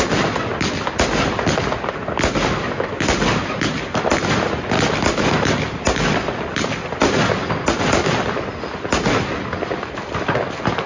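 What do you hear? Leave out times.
Argento Leviathan firework battery firing.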